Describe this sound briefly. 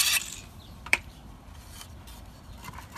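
Corded angle grinder with a sanding disc grinding the edge of a bolt-on over-fender.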